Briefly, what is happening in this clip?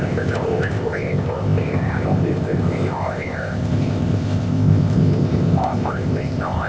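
A field of dirt-track street stock race cars running together at low speed, a steady deep engine drone with no hard revving, while the cars sit or crawl under caution waiting for the green flag.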